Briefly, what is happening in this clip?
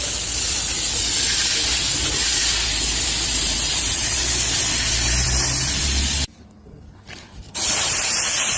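Water spraying from a garden hose nozzle onto an air conditioner's condenser coil, rinsing it from the inside out.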